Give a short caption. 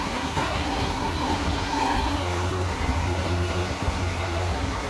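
Steady low rumble with an even hiss underneath, with faint voices of other people.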